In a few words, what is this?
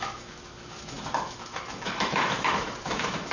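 bullets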